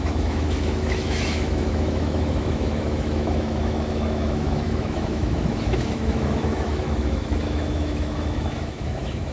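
Steady low hum of running car-wash machinery, with a short hiss about one and a half seconds in.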